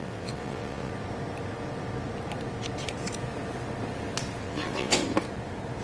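Soft clicks and taps of plastic lab tubes and a pipette being handled on a bench, over a steady room hum. The clearest clicks come about four and a half seconds in.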